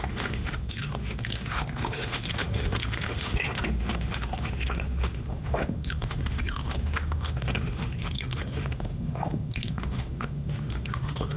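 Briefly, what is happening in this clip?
Close-miked chewing and crunching of soy-sauce marinated raw shrimp (ganjang saeujang) and rice, a steady run of wet, irregular crackles and clicks.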